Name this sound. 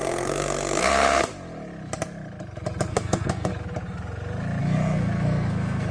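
motorcycle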